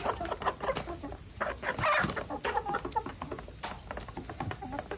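A flock of hens and roosters clucking while feeding, a busy run of short calls with one loud call about two seconds in.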